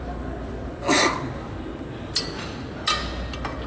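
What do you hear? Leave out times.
Leg extension machine being worked through a set.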